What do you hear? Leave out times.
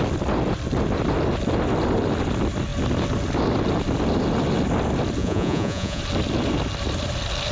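Wind buffeting the microphone of a camera travelling along a rough hillside track.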